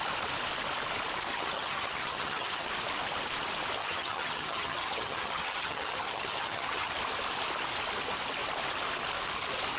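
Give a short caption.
Shallow stream flowing over small rocks, a steady, unbroken rush and splash of running water.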